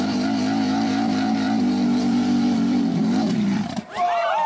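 Small dirt bike engine held at high revs in a burnout, its rear tyre spinning against a wooden block, then a swing in engine pitch as the bike lurches up. Shouting follows, then a steady beep tone near the end.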